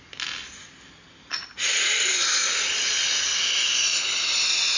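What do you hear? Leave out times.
Three long bursts of hissing, like escaping air or steam, each starting and stopping abruptly. Between and after them come a few sharp plastic clicks as Lego Hero Factory pieces are snapped onto the figure's head.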